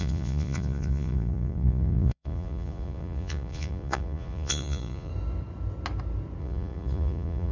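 Small metallic clicks and clinks of a truck accelerator cable's fittings being handled and fitted to the throttle linkage, with one ringing clink about four and a half seconds in, over a low steady rumble.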